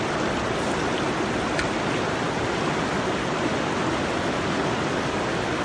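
Fast-flowing mountain river rushing steadily over rocks and boulders.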